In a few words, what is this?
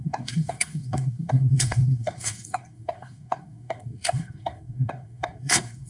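turn signal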